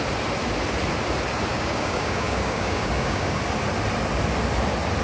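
Spring water running steadily through stone bathing pools, a constant even rush with no breaks.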